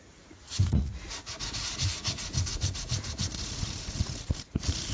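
Steel hammer head's face rubbed back and forth on 400-grit wet/dry sandpaper, a rhythmic scraping of quick repeated strokes that starts about half a second in.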